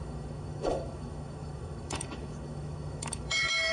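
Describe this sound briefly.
A dull knock, a few light metal clicks.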